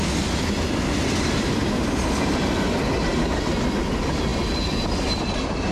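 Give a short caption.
Freight cars of a long CSX manifest train rolling past close by: a steady rumble and rattle with wheels clacking over rail joints. A faint high wheel squeal comes and goes.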